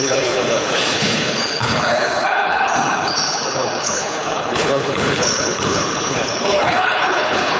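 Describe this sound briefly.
Basketball game in an echoing sports hall: the ball bouncing on the court floor over and over, sneakers squeaking in short high chirps, and players calling out to each other.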